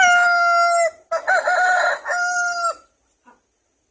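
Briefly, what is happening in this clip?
Rooster crowing, the same crow heard repeatedly.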